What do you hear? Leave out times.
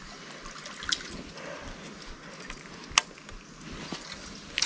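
Shallow creek water trickling and flowing, with scattered sharp clicks and taps throughout.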